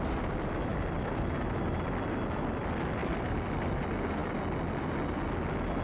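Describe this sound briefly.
Saturn V rocket's five F-1 first-stage engines at liftoff: a loud, steady, noisy rumble with a heavy low end and no break.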